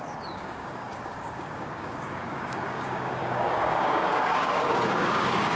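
Outdoor background: a steady faint hiss that swells into a louder rush of noise over a couple of seconds and then fades near the end, with a few short bird chirps near the start.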